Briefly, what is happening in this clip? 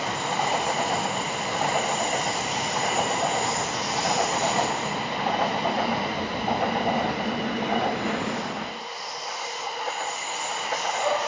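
Electric train running past on steel rails, its wheels squealing in two long, high-pitched stretches.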